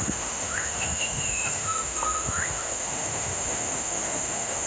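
Steady high-pitched insect drone, with a few short whistled bird calls in the first three seconds.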